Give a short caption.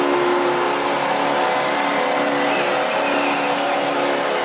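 Nashville Predators' arena goal horn blaring in long, steady blasts, with a cheering crowd underneath.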